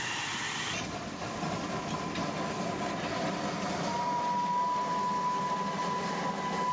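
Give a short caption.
Narrow-gauge steam tank locomotives running on sugar-mill tracks, with steady steam hiss and running noise.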